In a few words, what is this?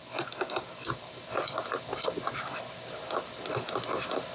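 stylus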